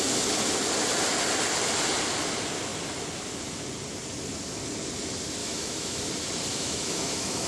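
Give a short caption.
Ocean surf breaking over a rocky shore.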